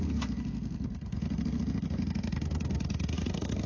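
2016 Victory Vegas 8-Ball's 106 cubic inch V-twin running through an aftermarket Freedom Performance exhaust as the bike pulls away at low speed. A short lift in engine note at the start and a single sharp click about half a second in.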